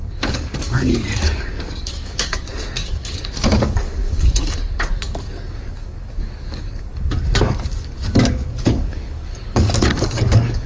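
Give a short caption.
A heavy, rusted steel barbecue grill being shoved and slid onto a trailer: irregular metal knocks, clanks and scrapes as it is worked into place.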